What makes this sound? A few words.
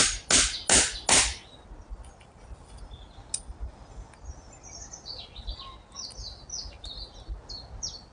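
tool strikes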